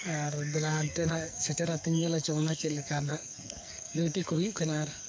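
A man talking in short phrases, with a pause about two-thirds of the way through. Behind him is a steady, high-pitched chirring of insects, likely crickets.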